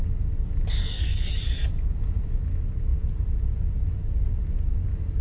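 Steady low rumble of ship's machinery with a constant hum. A short hiss sounds about a second in.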